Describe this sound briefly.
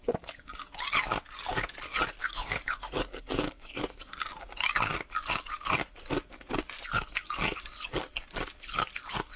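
Thin ice pieces crunched and chewed in the mouth.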